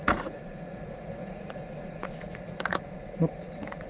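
Scattered clicks and knocks of coffee-making gear being handled and set in place, the sharpest about a quarter second in and a few more near the three-second mark, over a faint steady hum.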